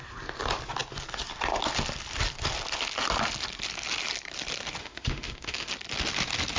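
Clear plastic packaging bag crinkling and crackling as it is handled and opened to unwrap a small battery charger, with cardboard packaging rustling too. Irregular crackles and snaps, loudest about one and a half and three and a half seconds in.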